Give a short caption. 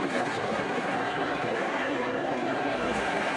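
Grade-crossing warning bell ringing steadily while a Sounder commuter train sounds its air horn in three long blasts, the last one dropping in pitch as the locomotive passes.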